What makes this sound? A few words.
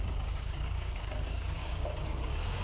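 vehicle engine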